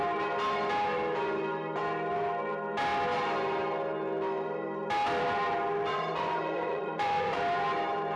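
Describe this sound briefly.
Several bells from the ring of four Causard-cast bells (notes F, A-flat, B-flat, C) swing and ring together at close range inside the belfry. Their clapper strokes overlap at irregular intervals, keeping up a continuous loud peal.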